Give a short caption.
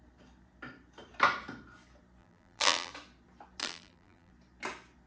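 Hand tools and bolts clinking against metal in a car's engine bay while the bell-housing bolts between engine and gearbox are undone.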